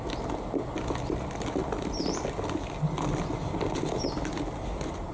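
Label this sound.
cloth bag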